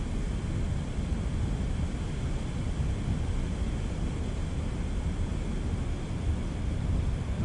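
Wind rumbling steadily on the camera microphone: a low, even noise with no distinct events.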